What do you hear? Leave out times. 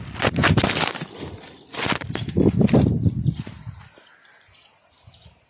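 Handling noise from steel wire being threaded through and tied onto a plastic string-trimmer head: irregular low rumbles and rustling close to the microphone.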